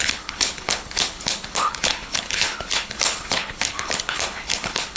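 A tarot deck being shuffled by hand: a steady run of quick card taps and flicks, about three or four a second.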